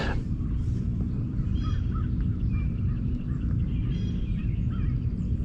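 Distant birds calling: a few short, faint honk-like calls over a steady low background rumble, with a brief rustle at the very start.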